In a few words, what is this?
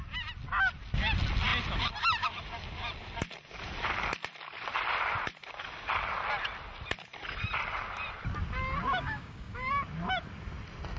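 goose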